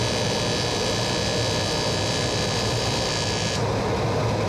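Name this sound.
welding arc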